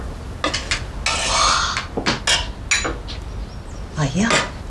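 Tableware at a meal: bowls, spoons and chopsticks knocking against dishes in a series of short, sharp clinks, with a brief scraping sound about one and a half seconds in.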